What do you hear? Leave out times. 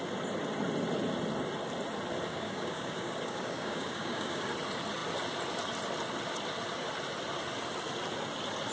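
Steady rushing outdoor background noise with no distinct events, only a couple of faint ticks.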